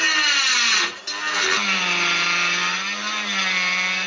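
Die grinder spinning a rotary burr as it cuts out a crack in a cast aluminium oil sump. The motor whine sags in pitch as the cutter bites and recovers, breaks off briefly about a second in, then runs on more steadily.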